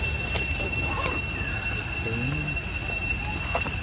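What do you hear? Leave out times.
Steady chorus of insects, two even high-pitched drones held throughout, with scattered faint clicks and rustles.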